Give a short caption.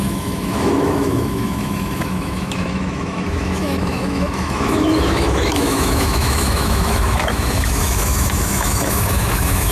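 Small electric winch motor on a radio-controlled toy tow truck running steadily as it hauls a toy Jeep out of a river on its cable.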